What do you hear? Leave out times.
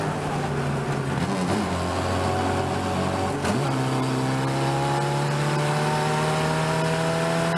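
Open-wheel single-seat race car's engine heard onboard at racing speed.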